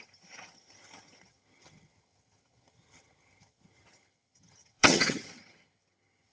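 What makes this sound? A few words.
gunshot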